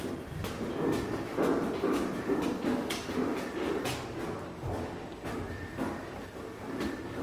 worlds largest dinosaur, Drumheller Alberta
reading the description and climbing up into the mouth of the worlds largest dinosaur
AB, Canada, 20 April, ~21:00